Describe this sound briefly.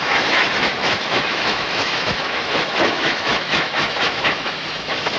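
Compressed-air blow gun blasting air over washed fuel valve parts to clean and dry them.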